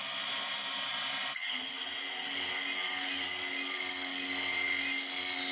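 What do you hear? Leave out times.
CNC milling machine's end mill cutting a circular pocket in an aluminium plate by circular interpolation: a steady, high-pitched cutting whine over the spindle's hum.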